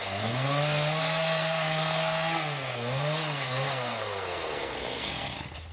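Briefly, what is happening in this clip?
Chainsaw cutting through a wooden board at high speed.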